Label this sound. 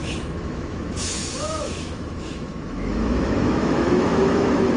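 bus engine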